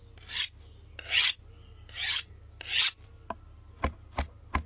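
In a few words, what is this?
rasping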